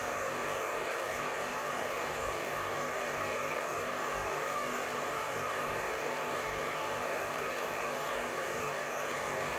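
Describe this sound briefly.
8mm cine projector running: a steady mechanical whirr with a low, regular pulse, unchanged throughout.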